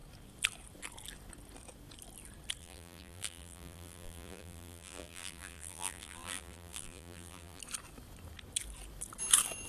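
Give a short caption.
Close-miked eating sounds: crispy fried potato sticks bitten, crunched and chewed. Sharp crunches come scattered throughout.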